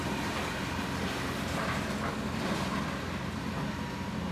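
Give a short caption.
Diesel engines of demolition machinery, excavators and a skid-steer loader, running steadily, with a steady high whine on top. Crashes and clatter of falling masonry and debris break in several times.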